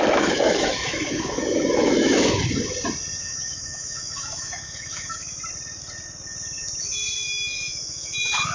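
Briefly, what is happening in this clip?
Motorcycle riding along a road, its engine running under steady wind rush over the microphone.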